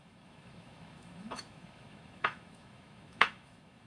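Chef's knife cutting through a block of tofu and knocking on a wooden cutting board, three sharp knocks about a second apart.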